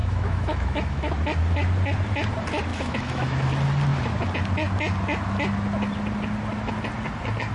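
A flock of mallard ducks quacking and chattering, many short calls in quick succession, over a steady low hum.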